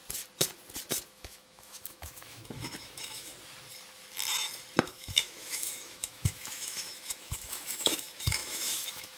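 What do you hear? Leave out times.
Hands working bagel dough on a floured wooden board: scattered soft taps and thuds as the dough pieces are handled and pressed flat.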